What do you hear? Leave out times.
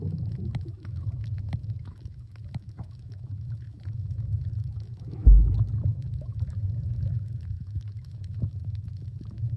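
Muffled underwater sound recorded by a submerged camera: a low churning rumble of moving water and bubbles.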